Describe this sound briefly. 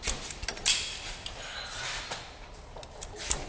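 Hands working on wiring under a truck: light rustling and small clicks.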